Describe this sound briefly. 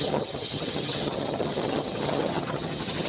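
Turbine helicopter running on the ground at idle with its main rotor turning: a continuous steady rotor and engine noise with a high whine.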